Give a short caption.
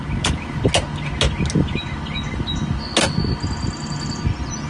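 Several sharp clicks of dash rocker switches being pressed on a 2020 Polaris General UTV.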